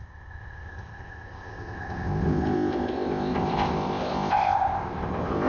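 Cars on a road: engine sound growing louder as vehicles approach, a short tyre squeal about four and a half seconds in, then a truck rushing past close by, the loudest moment, in a near-miss.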